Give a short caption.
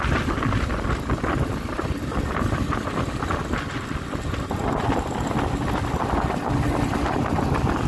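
Wind buffeting the microphone of a rider on a moving Yamaha Crypton S scooter, mixed with engine and road noise.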